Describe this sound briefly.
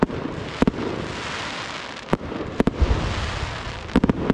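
Aerial fireworks display: a rapid, continuous stream of shell bursts and crackling stars.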